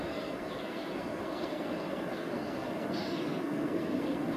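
Jet engines of a departing JetBlue airliner rumbling steadily as it climbs out after takeoff, growing slowly louder, with birds chirping throughout.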